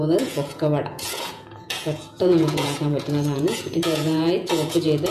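A ceramic plate scraping and knocking against the rim of a stainless steel bowl as chopped onions are pushed off it by hand. It comes in several scraping strokes with a wavering squeal.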